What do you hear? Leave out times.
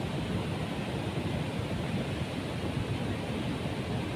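Water pouring over a rubber dam's weir and churning in the river below: a steady, unbroken rush, deepest in tone.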